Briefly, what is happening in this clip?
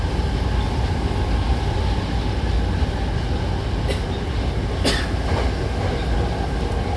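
Hankyu train running between stations, heard from inside the car.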